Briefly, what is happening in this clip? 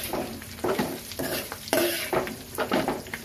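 A metal spatula stirring and scraping fried bitter gourds and fresh curry leaves around a steel kadai of hot oil, which sizzles throughout. The strokes come irregularly.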